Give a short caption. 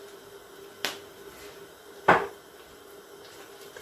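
Three sharp knocks from a glass spice jar being handled and set down after shaking thyme into the pot.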